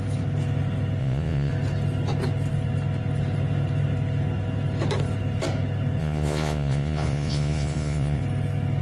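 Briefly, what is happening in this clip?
A steady low hum with a few faint, scattered taps and clicks of utensils on a wooden chopping board as shortcrust pastry is folded and rolled around sausage meat.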